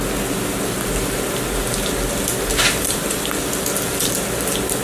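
Hot oil sizzling as egg-batter-coated chiles rellenos fry in a pan, with scattered sharp crackles and pops that come more often from about two and a half seconds in.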